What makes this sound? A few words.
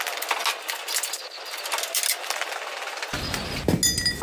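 hand tools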